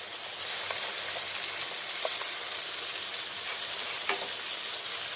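Cubes of silken tofu frying in oil in a frying pan: a steady sizzle with a few faint crackles.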